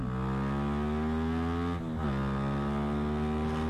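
Yamaha Y15ZR's single-cylinder engine accelerating on the road. Its pitch rises steadily, dips briefly at a gear change about two seconds in, then rises again.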